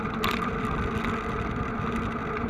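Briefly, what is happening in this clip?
A vehicle engine running steadily at an unchanging pitch.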